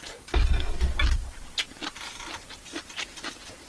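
Eating sounds: chewing with small scattered clicks of chopsticks and a stainless steel bowl. A loud low thump on the wooden table comes about half a second in and dies away over about a second.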